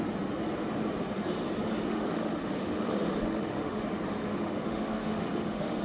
Soundscapes > Indoors
The sound of a train coming from a weird machine which was not a train... Sound recorded while visiting Biennale Exhibition in Venice in 2025 Audio Recorder: Zoom H1essential